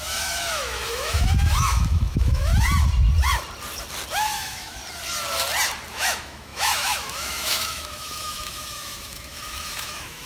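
Quadcopter drone's motors whining, the pitch sweeping up and down repeatedly as it throttles and manoeuvres in flight. A loud low rumble on the microphone between about one and a half and three and a half seconds in.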